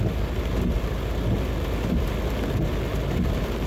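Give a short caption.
Heavy rain drumming on a car's roof and windshield, heard from inside the cabin as a dense patter of sharp drop hits over a low steady rumble.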